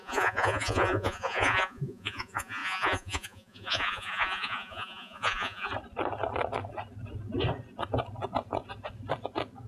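Scissors cutting through a paper pattern sheet: a rapid, irregular run of crisp snips and clicks from the blades. Bouts of paper rustling and crinkling come as the sheet is turned, around a half to one and a half seconds in and again about halfway.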